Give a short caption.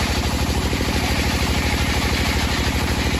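A homemade table circular saw ripping a teak beam lengthwise, a steady cutting noise over the machine's constant low hum.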